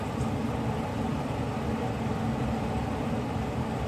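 Steady low hum and hiss of background room noise, with no distinct events.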